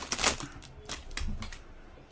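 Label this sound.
foil wrapper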